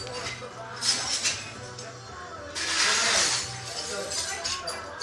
broken window, Pikk jalg, Tallinn
glass, broken window, coffee-shop
Tallinn, Estonia, 18 April 2011